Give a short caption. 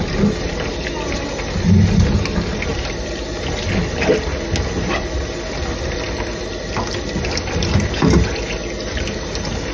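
A kitchen faucet runs into a stainless steel sink full of soapy water, with a few knocks.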